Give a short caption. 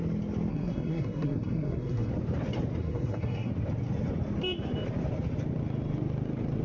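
Sport motorcycle engine running under the rider while moving through traffic.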